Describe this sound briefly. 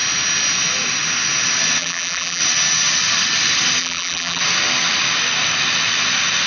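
Pilatus PC-6 Porter's engine and propeller running as the aircraft taxis, a steady drone with a high whine that rises slightly.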